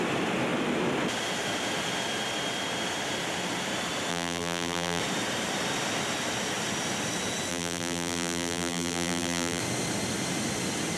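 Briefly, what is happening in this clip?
Steady rushing noise of a C-17's four turbofan engines and the airstream heard inside the cargo hold.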